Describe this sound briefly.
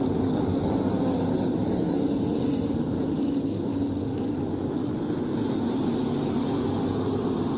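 A pack of Modified race cars' V8 engines running steadily as the field circles the oval.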